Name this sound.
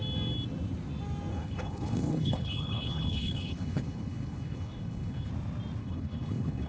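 motorcycles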